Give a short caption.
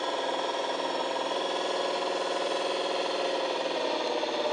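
A 1/14-scale RC4WD DXR2 hydraulic bulldozer model running. Its ESS-Dual sound module plays a simulated diesel engine through its speakers, mixed with the whine of the model's own motors.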